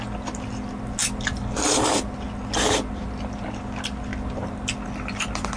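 A person eating jajangmyeon (black-bean-sauce noodles) close to the microphone: noodles are slurped and chewed, with three short noisy slurps in the first three seconds, then quieter chewing with small wet clicks.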